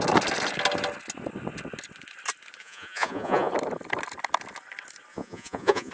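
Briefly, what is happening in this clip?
Metal clicks, clanks and rattles as the cab of a John Deere 318D skid steer is unlatched and opened by hand, with rustling handling noise between the knocks.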